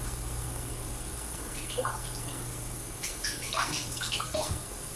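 A kitten pawing at the water surface of an aquarium: small splashes and drips, busiest between about one and a half and four and a half seconds in, over a steady low hum.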